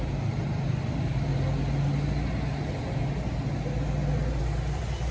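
Large farm tractors driving past in a convoy, their diesel engines giving a steady low engine note.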